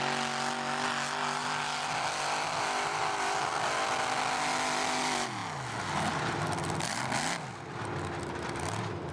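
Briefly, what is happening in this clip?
Big 4x4 mega mud truck engine revving hard, its pitch climbing and dropping off again and again as the truck drives and jumps over dirt mounds.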